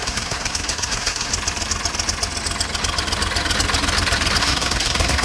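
Zetor 7245 tractor's four-cylinder turbo diesel idling through a TIG-welded stainless steel vertical exhaust stack and muffler, a steady, rapid beat of exhaust pulses that gets slightly louder about halfway through.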